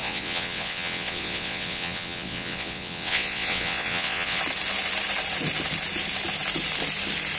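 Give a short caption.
Masala-coated paneer cubes sizzling as they fry in hot oil in a frying pan.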